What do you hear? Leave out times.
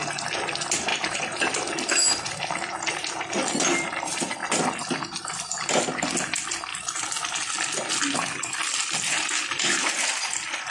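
A wooden spoon stirring a thin, liquid chicken curry in a metal pot: wet sloshing and scraping, broken by a handful of sharp knocks of the spoon against the pot.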